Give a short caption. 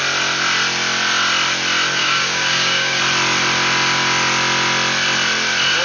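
Ryobi 18V brushless jigsaw running under load.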